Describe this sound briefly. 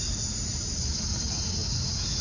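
Steady high-pitched chorus of insects droning without a break.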